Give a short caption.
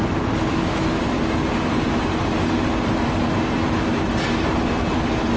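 Steady urban traffic and machinery hum: a continuous engine tone under a constant wash of noise, with a few brief hisses along the way.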